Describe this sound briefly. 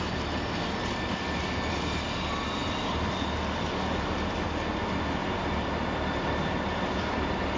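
Freight train of covered Shimmns steel-coil wagons rolling past at close range: a steady, loud rumble of wheels on the rails with a few thin, steady high tones.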